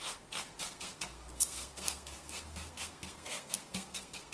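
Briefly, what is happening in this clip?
Gloved hand pressing and patting damp rock salt in a plastic tub.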